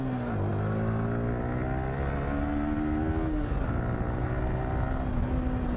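Yamaha R15's single-cylinder engine accelerating through the gears. Its pitch climbs, drops at an upshift about half a second in and again just before four seconds, then holds nearly steady as the bike cruises.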